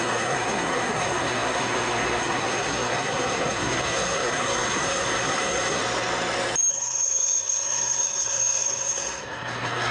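Metal lathe running under cut, its tool turning the recess in the face of a steel faceplate. About six and a half seconds in, the lower part of the sound drops away and a steady high whine holds for a few seconds before the fuller cutting sound returns.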